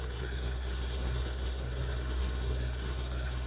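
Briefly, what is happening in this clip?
Truck-mounted borewell drilling rig's engine running loud and steady.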